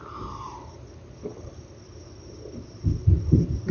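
A man taking a sip from a glass of beer. It is near silent at first, then about three seconds in come a few soft, low swallowing and breathing sounds.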